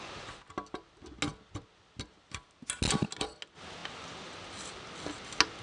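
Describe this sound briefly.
Sharp metallic clicks and knocks as a red air tool's Teflon-taped fitting is handled and pushed into a brass quick coupler on an air compressor.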